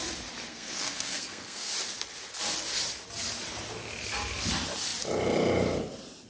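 A horse makes a short, low, pulsing vocal sound about five seconds in, the loudest thing here. Rustling and handling noise runs around it.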